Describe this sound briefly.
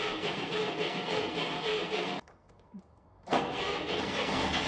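Moskvich 2140's four-cylinder petrol engine on its first trial start after reassembly.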